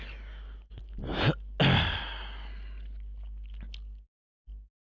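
A man sneezing: a quick catching inhale, then one loud, sudden sneeze about two seconds in that trails off. A steady low electrical hum sits under it.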